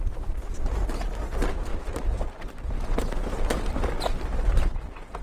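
Wind buffeting the microphone with a heavy rumble, mixed with irregular knocks and clatter on a sailboat's deck at sea.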